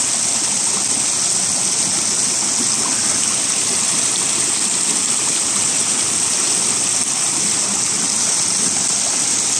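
Steady rush of falling and flowing mountain water, a continuous even hiss with no breaks.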